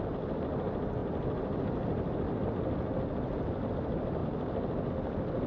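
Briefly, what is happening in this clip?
Steady running of a chase boat's outboard motors at speed, with wind on the microphone.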